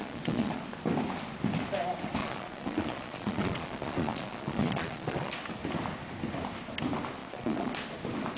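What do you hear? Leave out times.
Horse cantering on soft indoor-arena footing: a steady, rolling run of dull hoofbeats.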